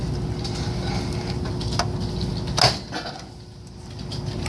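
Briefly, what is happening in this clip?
A DDR2 memory module being pressed into a Dell OptiPlex GX620 motherboard's DIMM slot.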